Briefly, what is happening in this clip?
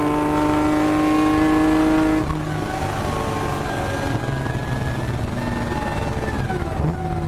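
Supercharged BMW M50B25 straight-six of an E36 325i Compact under hard acceleration, heard from inside the car.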